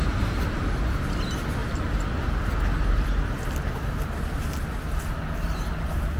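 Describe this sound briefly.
Steady low rumble of wind buffeting the microphone, mixed with road traffic.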